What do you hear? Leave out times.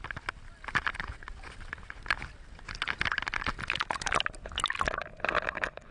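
Water sloshing and splashing against a waterproof camera housing at the surface, full of sharp clicks.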